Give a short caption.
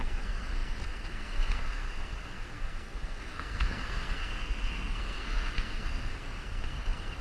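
Small waves washing onto a pebble shore, with wind rumbling on the microphone.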